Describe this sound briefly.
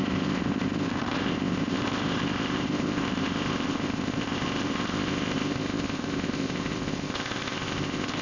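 Model power tiller's DC motor and gear train running steadily, a loud even hum with occasional short clicks, as the iron wheels churn through mud.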